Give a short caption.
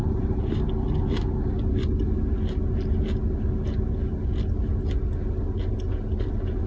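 Close-up chewing and crunching of a smoked ball of edible Mandingo clay.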